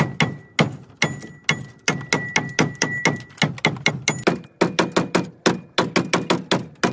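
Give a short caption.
Wood being knocked with a hand-held stone: faint tapping and handling.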